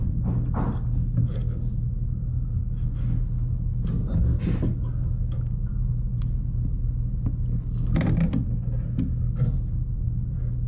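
Pliers clicking and scraping against a dishwasher's water-line fitting at the inlet valve as it is snugged a quarter turn past finger tight, with a few sharp knocks, over a steady low hum.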